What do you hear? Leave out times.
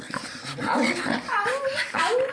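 Pit bull making a string of short, rising-and-falling whines while it plays on its back, mouthing a person's hand.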